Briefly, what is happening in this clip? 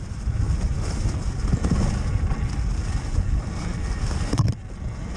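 Riding noise from a Talaria Sting MX4 electric dirt bike on a dirt trail: wind rumbling on the microphone over the bike's rattle, with no engine note.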